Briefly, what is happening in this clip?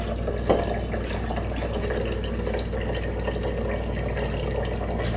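A thin stream of cold brew coffee concentrate trickling steadily from a French press spout into a glass mason jar.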